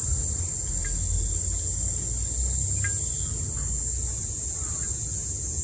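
A steady, high chorus of cicadas buzzing, over a low rumble. A couple of faint, brief ringing drips from a suikinkutsu, heard through its bamboo listening pipe, come about a second and about two and a half seconds in, nearly buried by the cicadas.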